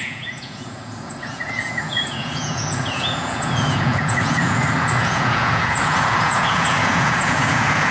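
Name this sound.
bobwhite quail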